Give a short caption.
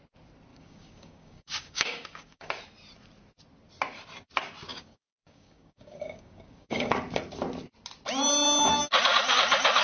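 Food preparation.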